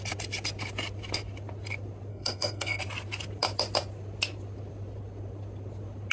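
Pressed eyeshadow being scraped out of a clear plastic compact with a metal tool: quick gritty scratching of crumbling powder, then a run of sharper, louder scrapes and clicks of metal on the plastic pan about halfway through. One loud sharp click near the end.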